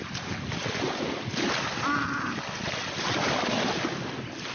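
Waves washing on a beach and wind on the microphone, with a short louder rush about one and a half seconds in.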